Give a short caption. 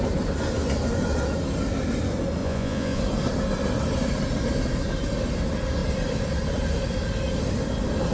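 Mixed freight train cars (tank cars, covered hoppers, autoracks) rolling past close by at speed: a steady, loud rumble of steel wheels on rail.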